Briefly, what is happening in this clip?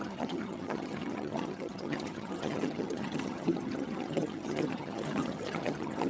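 Water lapping against the hull of a small fishing boat, with wind on the microphone and many small clicks and crackles throughout. A faint steady low hum runs underneath.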